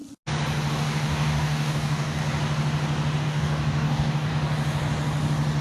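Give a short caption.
Road traffic on wet city streets.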